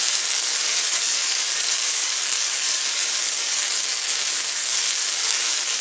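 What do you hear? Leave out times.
Tesla coil throwing sparks.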